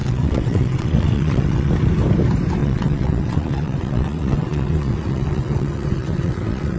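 Motorcycles riding alongside a trotting horse pulling a racing cart: a steady low engine and road rumble, with the horse's hoofbeats faintly mixed in.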